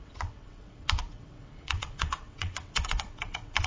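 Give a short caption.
Typing on a computer keyboard: irregular bursts of keystroke clicks.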